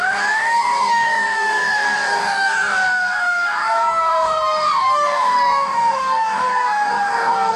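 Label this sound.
siren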